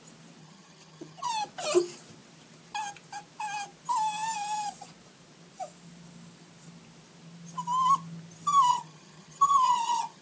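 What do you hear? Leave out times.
Jack Russell Terrier puppy whining and whimpering: a string of high-pitched cries, mostly short and falling in pitch.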